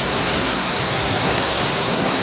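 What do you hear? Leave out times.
Steady, even rush of a waterfall pouring into a pool.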